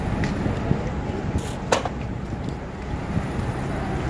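Steady rumble of city street traffic, with one sharp click about two seconds in.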